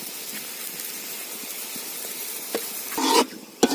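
Masala gravy sizzling steadily in a large metal pot, then in the last second or so a metal ladle scrapes and knocks against the pot as stirring starts.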